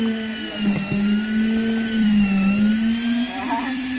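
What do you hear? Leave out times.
Concrete needle vibrator running, compacting freshly poured concrete in a reinforced beam form.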